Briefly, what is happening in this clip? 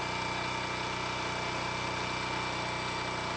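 Generac GP3300 portable generator's single-cylinder gasoline engine running steadily, heard up close: an even, unbroken engine hum with a steady pitch.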